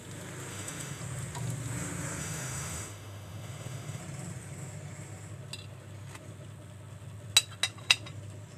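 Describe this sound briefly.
Oil sizzling lightly in a frying pan around biscuit-coated fritters, with a metal spoon scraping and clinking against the pan and a plate as they are lifted out.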